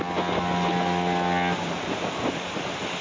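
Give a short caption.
Two cruise ships' whistles exchanging salutes. The Pacific Princess's whistle sounds two long blasts.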